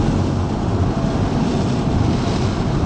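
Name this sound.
car engine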